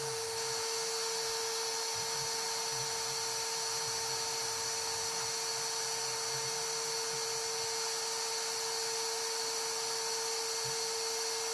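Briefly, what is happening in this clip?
Inventables X-Carve CNC router running as its spindle and small bit engrave into a wooden board: a loud, steady high whine over a hiss.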